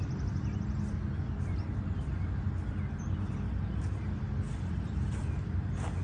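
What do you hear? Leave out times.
Steady low outdoor rumble, with small birds chirping faintly and now and then.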